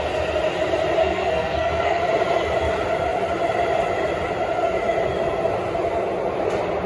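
Electric train accelerating out of an underground station platform: a steady motor whine over the rumble and rattle of wheels on rails.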